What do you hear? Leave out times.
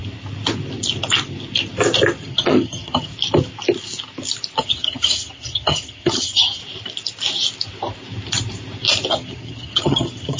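Close-miked eating by hand: wet chewing, lip smacks and mouth clicks on spicy beef curry and rice, with fingers squelching through the saucy food, in a quick string of sharp wet clicks.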